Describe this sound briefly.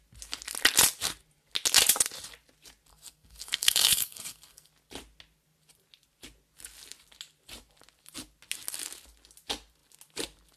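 Thick red slime being stretched, pressed and folded by hand, giving an irregular sticky crackling, with several louder bursts as it is pulled apart.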